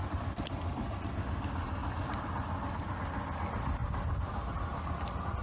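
A steady engine-like drone runs throughout, with a few faint knocks.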